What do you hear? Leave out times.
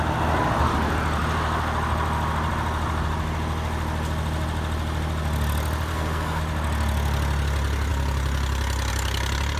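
Massey Ferguson tractor engine running steadily while pulling a Standen Cyclone beet harvester.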